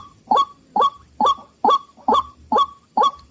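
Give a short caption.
White-breasted waterhen calls.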